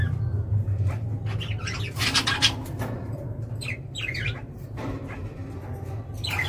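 Kakariki parakeets calling in several short bursts of high chirps and squawks, the loudest about two seconds in, over a steady low hum.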